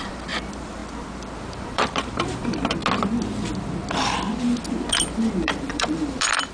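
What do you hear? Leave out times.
Irregular clicks, knocks and scrapes of a small wooden mantle clock case and its small metal parts being handled.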